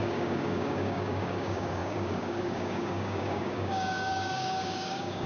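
Trinity Railway Express diesel commuter train standing with its engine running: a steady rumble and hiss. About three and a half seconds in, a steady high tone sounds for just over a second.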